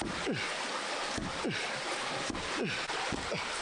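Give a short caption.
Fast-flowing stream water rushing steadily, with repeated gurgles and splashes.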